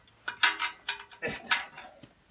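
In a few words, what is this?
ratchet wrench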